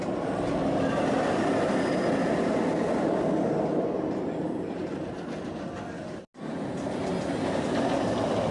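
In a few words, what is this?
roller coaster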